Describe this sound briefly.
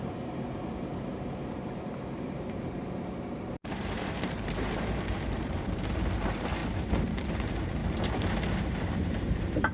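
Strong wind gusting across the microphone over heavy storm surf.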